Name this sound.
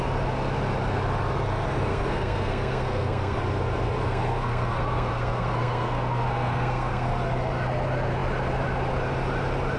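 siren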